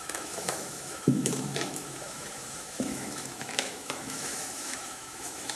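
Footsteps on debris in a concrete tunnel: light crunches and clicks, with two heavier thuds about a second and a half apart.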